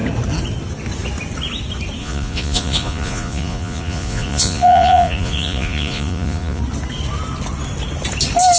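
Two short coo calls from a rhesus macaque, each a brief arched note about half a second long, some four seconds apart, over a faint background. A hissing noise comes in near the end.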